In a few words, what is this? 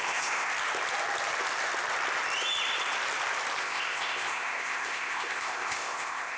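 audience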